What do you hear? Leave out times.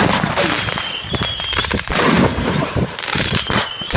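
Fireworks going off at close range: a rapid, irregular run of sharp bangs and crackles, some of them with short high whistles.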